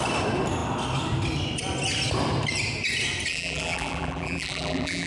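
Badminton rally: rackets striking the shuttlecock in quick exchanges, about one to two hits a second, with shoes squeaking and scuffing on the court floor.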